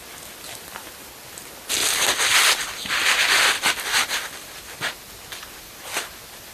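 Rustling and crunching of dry leaf litter and tarp fabric as a tarp corner is pegged down by hand with a tent stake, loudest for about two seconds starting one and a half seconds in, then a few faint clicks and scrapes.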